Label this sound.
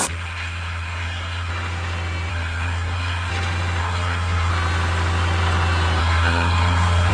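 loader engine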